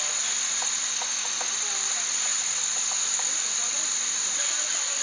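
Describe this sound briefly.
Steady high-pitched chorus of insects, trilling in rapid pulses.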